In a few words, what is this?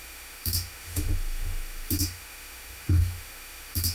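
computer mouse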